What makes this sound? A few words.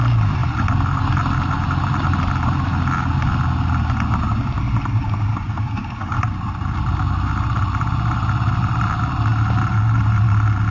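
motorcycle engine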